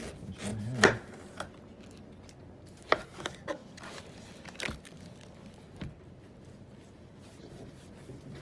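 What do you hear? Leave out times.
Kitchen knife cutting the rind off a whole pineapple on a wooden cutting board: irregular sharp knocks and crunchy slicing strokes.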